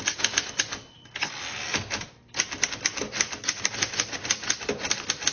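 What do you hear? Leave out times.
1950 Royal Quiet Deluxe portable manual typewriter being typed on at a brisk pace.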